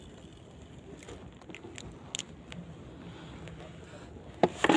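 Small caught fish being handled with a plastic fish gripper on rocks: scattered light clicks, then a short burst of loud knocking and clattering near the end.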